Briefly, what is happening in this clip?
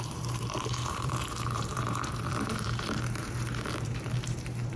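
Water poured into a stainless steel insulated food jar, its pitch rising as the jar fills.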